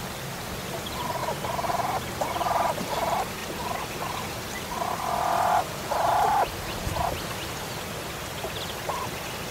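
English White Coturnix quail hen calling: a faint run of about eight short calls in quick succession, the longest and loudest just past the middle, followed by a single small note near the end.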